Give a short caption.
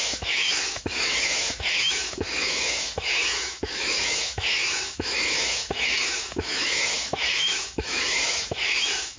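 Large INTEX 68615 hand pump pumping air through a hose into an inflatable turtle pontoon.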